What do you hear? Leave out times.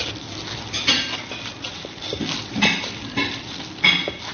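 Bread dough being kneaded and beaten by hand in a stainless steel mixing bowl: irregular slaps, squelches and knocks against the metal bowl.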